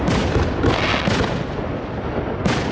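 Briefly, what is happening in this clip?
Aerial firework shells bursting in quick succession.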